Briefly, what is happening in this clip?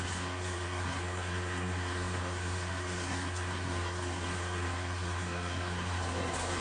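A vehicle engine running steadily with a low hum.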